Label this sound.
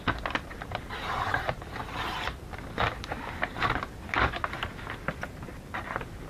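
paper bag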